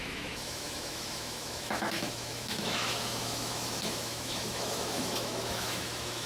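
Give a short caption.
Eggs tapped and cracked against a bowl and the shells handled.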